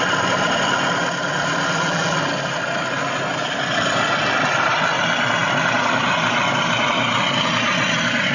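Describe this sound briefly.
Radio-controlled T-28 Trojan model plane's motor and propeller running steadily as it taxis.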